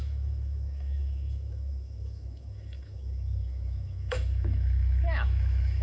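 Mallet striking an old chisel driven into the wooden carving: one sharp knock at the start, then another sharp knock about four seconds in.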